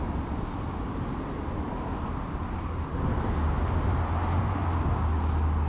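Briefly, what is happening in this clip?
City street traffic: a steady wash of passing cars.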